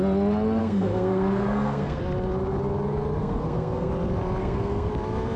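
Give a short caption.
Kawasaki Ninja ZX-10R's inline-four engine idling steadily at a stop and given a few short revs.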